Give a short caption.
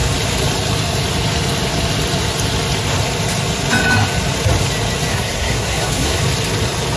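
Sliced pork belly sizzling in a frying pan while a spatula stirs it, with a few knocks of the spatula against the pan.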